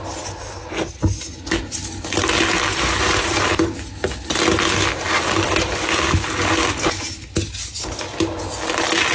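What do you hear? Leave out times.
Chunks of dyed gym chalk crushed and crumbled between bare hands: repeated gritty crunching as they break up into powder, with sharp snaps here and there.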